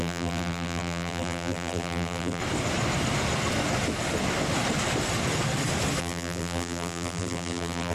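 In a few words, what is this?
train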